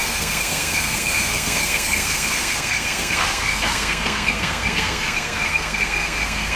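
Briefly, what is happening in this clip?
Hydraulic pump of a truck-mounted crane whining steadily while the boom moves, over the low hum of the Isuzu KV100 truck's diesel engine running to power it.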